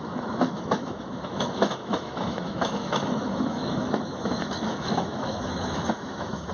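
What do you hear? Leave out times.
Narrow-gauge passenger train running on a hill line, heard from inside a coach: a steady low drone with frequent clicks from the wheels on the rails.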